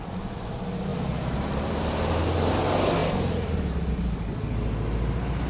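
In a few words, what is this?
vehicle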